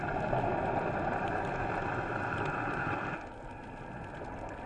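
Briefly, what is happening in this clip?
Muffled underwater rushing and gurgling heard through a camera's waterproof housing, jumping abruptly in level several times.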